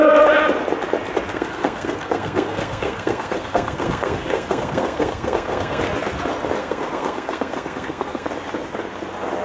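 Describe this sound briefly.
Hoofbeats of trotting horses on the racetrack, a rapid, uneven patter of thuds that slowly fades as the horses move away.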